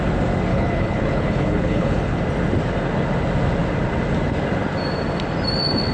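Boat engine running steadily, with the rush of water and wind. A thin, high-pitched whine comes in about five seconds in and holds.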